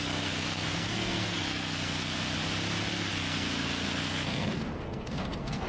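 Allison V-12 aircraft engine of a modified pulling tractor running hard under load, a loud, steady drone. About four and a half seconds in the throttle comes off and the engine drops to a lower, rougher run with irregular pops.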